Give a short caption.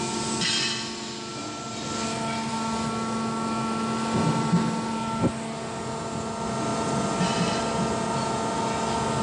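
Loud, steady hum and whine of running factory machinery, several held tones at once, with occasional sharp clanks and knocks.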